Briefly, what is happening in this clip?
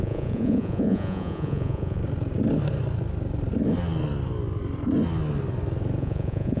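Dirt bike engine revving while riding.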